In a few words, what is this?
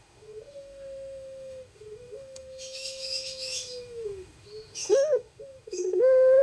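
dove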